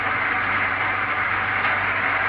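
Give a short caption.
Vacuum cleaner running steadily: an even rushing whoosh with a low hum under it.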